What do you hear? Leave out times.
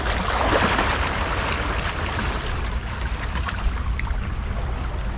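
Steady wind rumble on the microphone over surf washing on the shore.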